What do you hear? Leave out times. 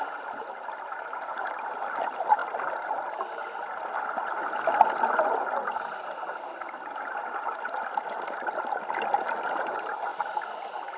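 Scuba divers' regulator exhaust bubbles gurgling, heard underwater over a steady wash of water noise.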